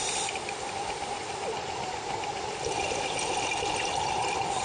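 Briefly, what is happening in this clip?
A diver breathing through a scuba regulator, heard underwater over the camera housing's steady watery hum.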